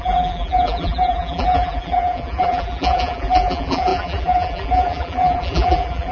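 Railway level-crossing warning bell ringing in an even rhythm, about two strokes a second, as a train approaches the station, over a low rumble.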